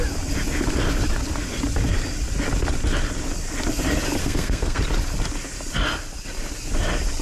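Nukeproof Scout 275 hardtail mountain bike ridden fast down a dirt trail: a steady rush of wind and tyre noise with many quick knocks and rattles as the bike hits bumps.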